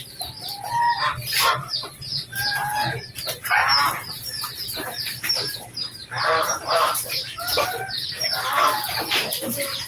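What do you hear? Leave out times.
Chicken clucking, over a dense stream of quick, high chirps.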